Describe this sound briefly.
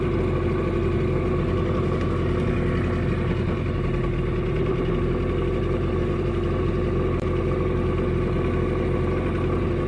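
Small boat engine running steadily at an even speed, as when trolling a lure.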